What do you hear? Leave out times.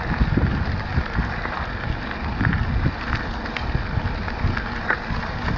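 Ride noise from a Scott E-Genius electric mountain bike on a trail: wind buffeting the microphone, a low rumble of fat tyres over rough ground, and many short knocks and rattles.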